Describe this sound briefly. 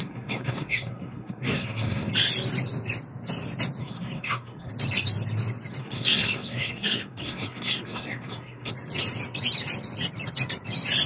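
Masked lovebirds (green personata) chattering: a near-continuous stream of rapid, high-pitched chirps.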